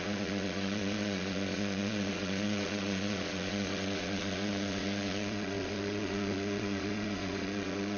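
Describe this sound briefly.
Electric pottery wheel's motor humming steadily at constant speed.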